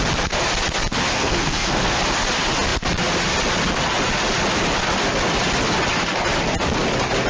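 Consumer fireworks going off all at once, a loud, steady hiss and crackle with no single bangs standing out.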